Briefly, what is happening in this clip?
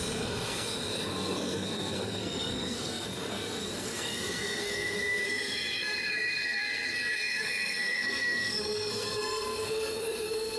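Freight cars of a long CN freight train rolling past, their wheel flanges squealing on the rail. The squeal is several high, sustained tones that come and go and shift in pitch, over a steady rumble of wheels on track.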